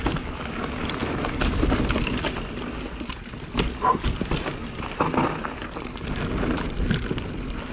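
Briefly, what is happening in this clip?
Mountain bike rolling down a dirt forest singletrack, the tyres rumbling over dirt and roots, with frequent knocks and rattles from the bike over bumps.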